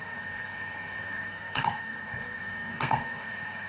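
Computer mouse clicks against faint room tone: a sharp double click about two seconds in and another about a second later.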